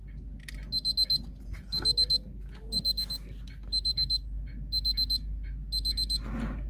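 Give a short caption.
Wehrle travel alarm clock's alarm beeping.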